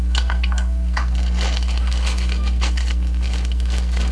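Plastic bag of brown sugar crinkling and rustling in irregular bursts as it is handled and folded shut, over a steady low hum.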